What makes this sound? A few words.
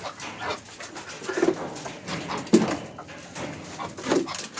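duck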